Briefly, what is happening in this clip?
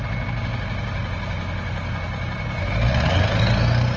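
Ford Powerstroke V8 turbo-diesel in a Super Duty pickup, running and being revved several times. The turbo's whistle rises and falls as it spools.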